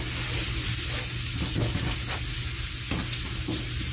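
A steady background hiss with a low hum, broken by four brief soft knocks and rubs as hands set down dough and wipe a stone countertop.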